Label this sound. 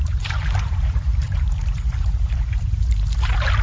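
water lapping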